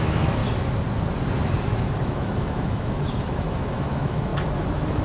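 Steady low rumble of outdoor background noise, with a few faint short high chirps over it.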